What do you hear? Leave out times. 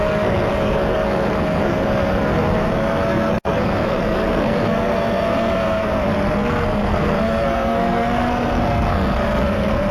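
Eachine Wizard X220 racing quadcopter's brushless motors and propellers whining in flight, the pitch wavering up and down as the throttle changes.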